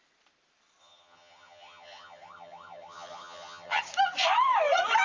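A siren-like wail rises out of near silence, its pitch sweeping up and down about three times a second and growing louder. About four seconds in it breaks into a loud jumble of many overlapping wailing tones.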